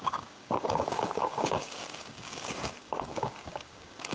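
Plastic packaging crinkling and rustling in irregular bursts with small clicks, as items are handled and unpacked; the busiest stretch comes about a second in, with shorter bursts around three seconds and near the end.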